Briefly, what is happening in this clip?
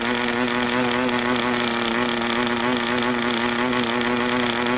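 PAW 40 model diesel engine with a 12x5 propeller, running steadily at high speed.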